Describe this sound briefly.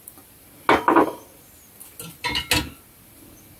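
Small nail polish bottles set down one after another on a hard desk top, several short clinks and knocks.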